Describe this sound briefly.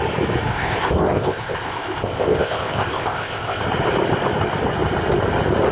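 Diesel engine of a small Komatsu crawler bulldozer working under load as it pushes soil and stone, with the clatter of its tracks.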